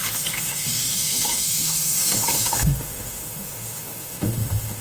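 Handheld shower head spraying water onto a kitten in a shallow basin, a steady hiss that is shut off suddenly about three seconds in, leaving only quieter sounds.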